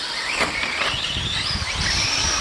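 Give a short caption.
Several radio-controlled cars racing on a dirt track, their motors whining at a high pitch that rises and falls as they speed up and slow down.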